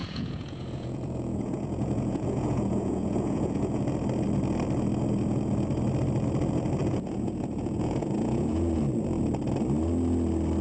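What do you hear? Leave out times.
Small single-cylinder 30cc two-stroke gas engine of an RC model plane, heard close up from the onboard camera in the cabin, running at low speed while taxiing on grass.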